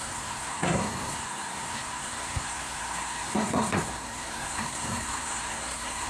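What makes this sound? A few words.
knocks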